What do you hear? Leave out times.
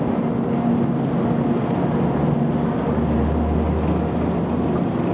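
EF64 1000-series DC electric locomotive moving slowly away, a steady machine hum with several whining tones that drift slightly lower and fade as it goes, echoing in the station hall.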